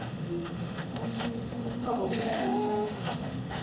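A marker scratching on paper as numbers are written by hand, in short strokes, with a faint voice in the background about two seconds in.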